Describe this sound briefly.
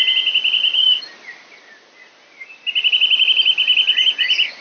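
Birds singing in separate phrases, one after another.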